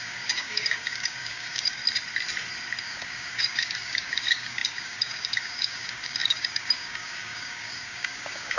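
Metal clicking and tapping as a pipe wrench is fitted to a valve's packing nut to tighten the packing, in scattered spells with a quick cluster near the end, over a steady hiss.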